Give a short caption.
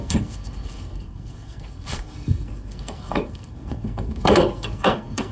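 Irregular metallic clicks and clunks of a mounting bolt and socket being fitted and run up by hand into a car's rear axle beam mounting, with scattered light ticks and several louder bursts of clatter.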